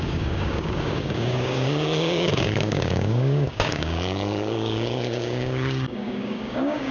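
Rally car engine revving hard as it accelerates, the pitch climbing twice with a brief sharp break at a gear change about halfway through, then holding high revs. The engine sound drops away abruptly about five and a half seconds in.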